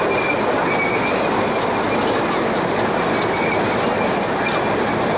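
15-inch gauge ride-on train running on a curve, heard from a passenger car: a steady rumble of wheels on the rails, with short high squeals from the wheel flanges coming and going every second or so.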